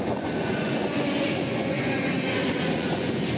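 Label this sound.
electric train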